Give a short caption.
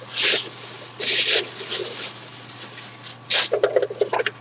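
Packaging being handled and torn open by hand: irregular rustling, scraping and tapping.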